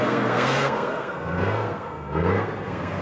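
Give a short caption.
4x4 SUV engine revving up and down repeatedly under load, with heavy noise from tyres and churned ground.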